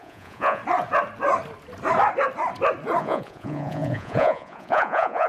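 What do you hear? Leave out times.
Dogs barking and yipping, many short barks in quick runs with brief pauses between them.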